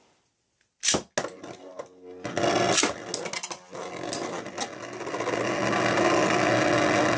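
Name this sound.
spinning top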